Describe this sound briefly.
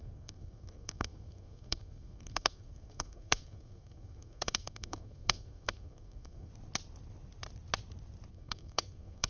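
Campfire of sticks crackling: irregular sharp pops over a low steady rumble.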